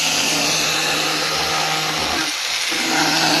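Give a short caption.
Angle grinder fitted with a hole-cutter bit running and boring a hole through the top of a plastic water tank. Its motor holds a steady pitch.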